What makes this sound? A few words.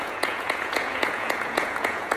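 applause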